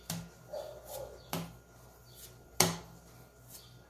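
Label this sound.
dough handling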